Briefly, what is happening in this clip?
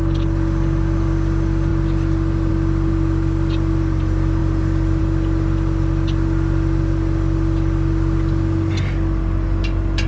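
Skid steer loader's engine idling steadily, with a few light metallic clicks scattered through it from hand tools on the table's caster-leg bolts.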